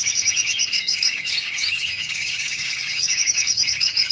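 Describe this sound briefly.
Busy, continuous chirping and twittering of small birds.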